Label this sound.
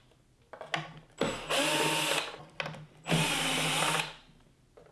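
cordless drill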